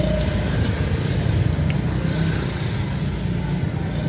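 Steady low rumble of passing road traffic.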